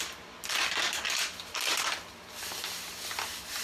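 Plastic bag rustling and crinkling as a measuring cup is scooped into it, with two louder crinkles about one and two seconds in.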